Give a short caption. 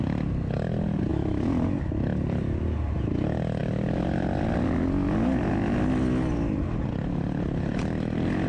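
Honda Tornado dirt bike's single-cylinder four-stroke engine under hard riding, its pitch rising and dropping back again and again as the rider accelerates and shifts through the gears.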